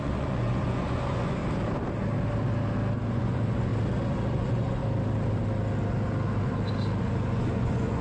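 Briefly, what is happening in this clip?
Motor vehicle engine running steadily, loud and close, its hum slowly dropping a little in pitch.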